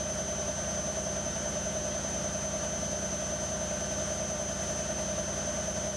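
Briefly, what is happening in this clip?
Zanussi FL 1234/A front-loading washing machine on a short spin during its delicates wash, the motor holding a steady speed with a constant high whine over a low hum.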